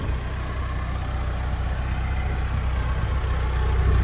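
Lada Niva Legend's 1.7-litre four-cylinder petrol engine idling, a steady low hum that grows gradually louder.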